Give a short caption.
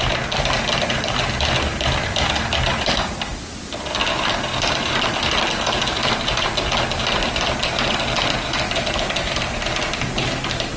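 Metal lathe's cross slide being cranked by hand at its handwheel, giving a faint, rapid mechanical clicking as the slide travels on its screw and dovetail.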